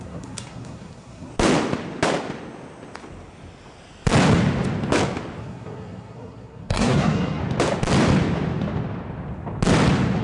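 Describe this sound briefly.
About a dozen loud firecracker (Böller) bangs going off one after another, each dying away in an echo.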